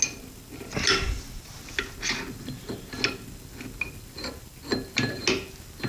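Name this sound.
lathe gears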